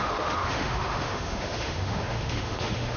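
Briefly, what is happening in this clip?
Footsteps as someone walks over gravel and onto grass, with a steady low rumble on the microphone and a few faint ticks.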